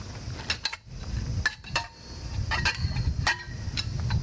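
Red segmented metal tarp pole being pulled apart and folded, its sections knocking and clinking together in about half a dozen sharp clicks that each ring briefly, over a low rumble.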